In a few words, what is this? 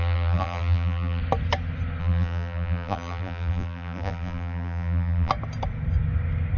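knife chopping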